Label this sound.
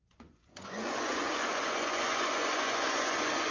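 hair dryer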